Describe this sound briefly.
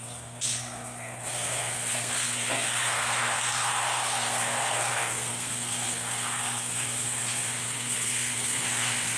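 Shower water spraying down onto a person and a tiled floor.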